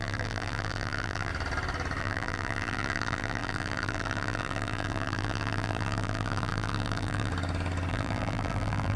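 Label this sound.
engine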